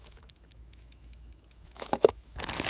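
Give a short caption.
Handling and loading a SCCY CPX-2 9mm pistol: a few sharp clicks.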